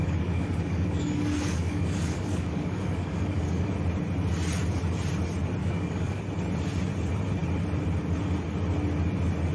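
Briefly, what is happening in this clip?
Damp, gritty sand-cement mixture being crushed and raked by hand against a floor. It makes a continuous low, grinding rumble with scattered sharper crunches as clumps break apart.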